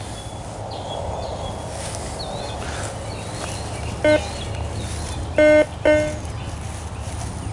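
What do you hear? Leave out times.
Garrett GTI 2500 metal detector sounding short, low, buzzy beeps as its coil sweeps the ground, about five in all, spread unevenly: responses to junk targets, which the hunter reads as a lot of trash.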